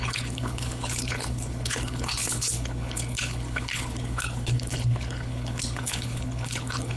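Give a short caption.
Close-miked chewing and mouth sounds of two people eating pepperoni pizza and hot chicken wings dipped in sauce: a run of irregular sharp clicks and wet sounds, over a steady low hum.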